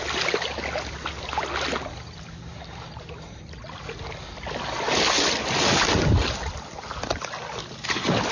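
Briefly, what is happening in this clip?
Wind buffeting the microphone over shallow shoreline water, rising and falling in gusts, with a few short louder thuds.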